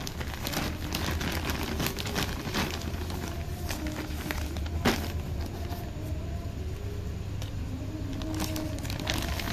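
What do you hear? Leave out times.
Plastic packaging crinkling and rustling in irregular crackles as hands unwrap a parcel: a plastic mailer sheet, textured black wrapping and a frosted plastic drawstring bag.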